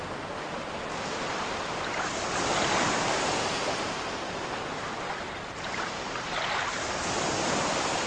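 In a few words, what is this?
waves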